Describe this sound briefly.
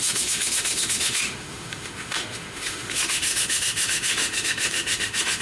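Hand sanding of a small dark frame piece with a round abrasive disc: rapid back-and-forth scratching strokes, with a few short pauses.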